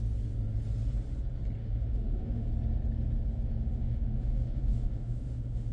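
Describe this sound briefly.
Steady rumble of a moving car heard from inside the cabin, engine and tyre noise.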